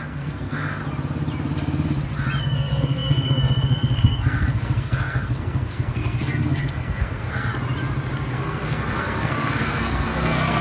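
An engine running, swelling louder about three seconds in and again later, with crows cawing several times over it.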